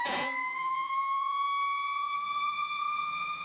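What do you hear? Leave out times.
Fire truck siren wailing.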